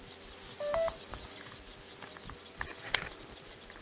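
Telephone line tones on an outgoing call as it connects: a faint steady tone with a few short beeps about a second in.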